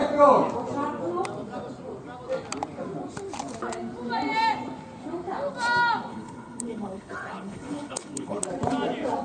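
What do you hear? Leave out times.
Indistinct voices of players and spectators calling out at a youth football match.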